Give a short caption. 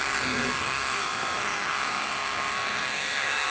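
Electric dog grooming clipper with a #15 blade, running with a steady buzz as it trims the hair at the inside corners of a dog's eyes.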